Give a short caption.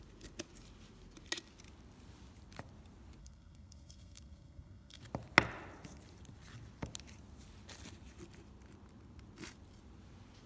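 A cured epoxy puck and plastic mixing cups handled and set down on plastic sheeting: scattered taps and knocks with crinkling plastic.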